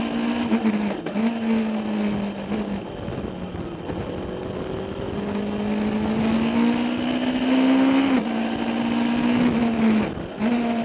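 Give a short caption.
Legends race car's Yamaha four-cylinder motorcycle engine at racing speed, heard from inside the cockpit. The revs climb and drop sharply with quick gear changes.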